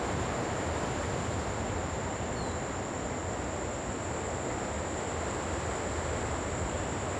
Amb tropical - Insect, waterfalls, waves Anse Des Cascades, Reunion Island
Ambient sound of the Anse Des Cascades (Reunion Island, near Sainte Rose). A natural tropical cove surrounded by waterfalls on one side, and the ocean on the other. Many insects chirping and hissing too.
Recorded with : Zoom H1 stereo mic (1st gen)